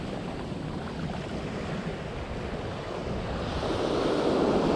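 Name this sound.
surf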